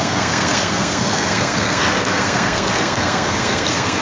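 Chopped meat and corn tortillas sizzling on a hot flat-top steel griddle: a steady hiss with faint scattered crackles.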